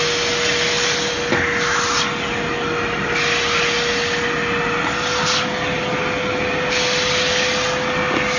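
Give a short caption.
Blue Evolution S+ steam-vacuum cleaner's suction motor starting up.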